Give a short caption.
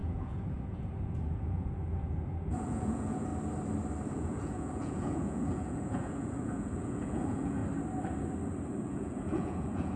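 A tram rumbles along from inside the car.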